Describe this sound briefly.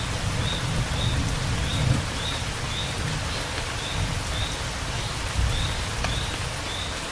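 Steady heavy rain falling.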